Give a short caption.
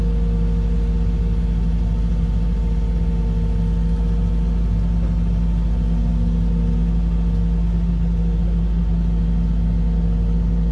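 Excavator's diesel engine and hydraulics running steadily, heard from inside the operator's cab while the boom swings a hanging piling.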